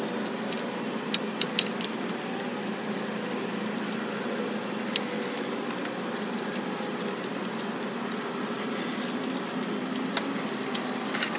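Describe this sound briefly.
Small metallic clinks and taps of bench parts and hardware being handled during assembly, scattered throughout, over a steady low hum.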